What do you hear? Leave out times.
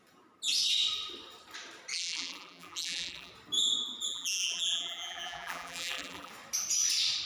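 A flock of lovebirds in an aviary chattering and calling, with shrill squawks coming in quick clustered runs.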